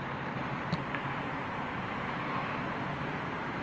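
Steady outdoor background rush with no pitched sound in it, and one faint click about a second in.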